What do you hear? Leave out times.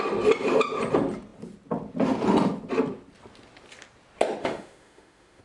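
Hands shifting sealed lead-acid batteries in the hand truck's metal battery compartment.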